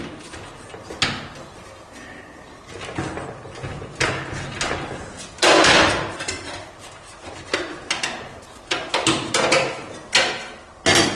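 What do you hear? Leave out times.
Irregular knocks and clanks of drive-bay cover plates being pried loose and pulled out of a PC tower's front bays, a few sharp ones ringing briefly.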